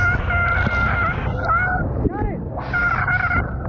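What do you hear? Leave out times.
A small boat running at speed through spray: engine rumble, rushing water and wind on the microphone.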